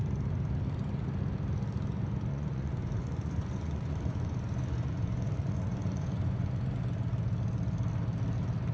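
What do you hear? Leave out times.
Steady low rumble of a vessel's diesel engine running at constant speed.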